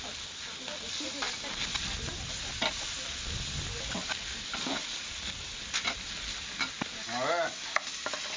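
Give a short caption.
Burger patties sizzling over hot charcoal on a cast-iron grill grate, with sharp clicks and scrapes of a metal tool against the grate as they are moved.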